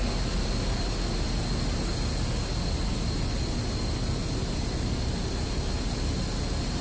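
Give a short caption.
Loud, steady engine-room din of a container ship's running machinery: a constant low rumble with a steady high whine over it.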